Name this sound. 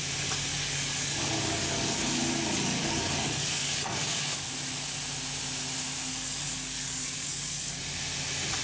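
cut-off machine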